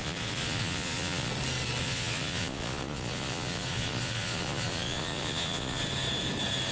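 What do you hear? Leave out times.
Small petrol engine of a CY50 foldable mini cultivator running steadily under load while its tines till deep into the soil.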